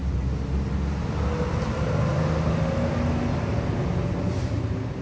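Motor vehicle going past on the road: a low engine rumble with a steady hum that rises slightly in pitch, over a continuous noisy hiss.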